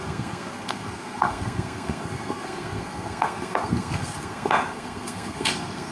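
Wheat dough being rolled out with a wooden rolling pin on a round rolling board: five sharp, irregular knocks as the pin and board clack, over a steady hiss.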